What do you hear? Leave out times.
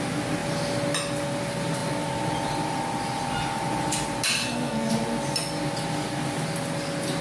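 Spoons and forks clinking and scraping against ceramic plates and a serving bowl as two people eat, in irregular sharp clicks over a steady background hum.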